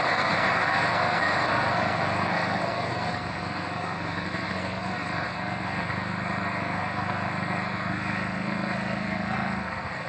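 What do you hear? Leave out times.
A diesel-hauled passenger train approaching and passing close by: its drone builds.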